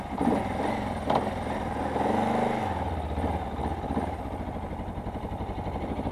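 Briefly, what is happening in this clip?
Kawasaki KLE motorcycle engine idling.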